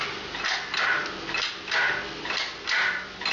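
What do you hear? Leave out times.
Hydraulic engine hoist being pumped by hand, raising an engine and transmission together.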